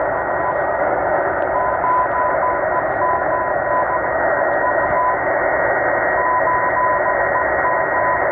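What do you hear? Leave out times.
Morse code from the M12 Russian numbers station on a Tecsun H-501x shortwave receiver in upper sideband mode: a tone of about 1 kHz beeping in dots and dashes over steady, narrow-band static hiss, with a faint steady whistle above it.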